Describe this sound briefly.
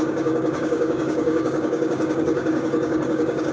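Steady mechanical drone, like a motor or engine running without change, with a few fixed hum tones.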